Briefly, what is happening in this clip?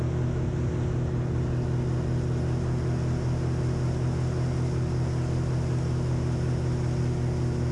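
Small boat's outboard motor running at a steady speed under way, an even engine hum that holds one pitch without revving up or down.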